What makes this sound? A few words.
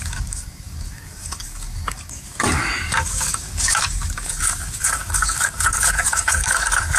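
ratchet wrench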